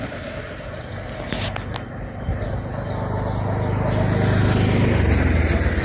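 Low engine drone that swells over a few seconds, then drops off sharply about five seconds in, with a few brief clicks early on.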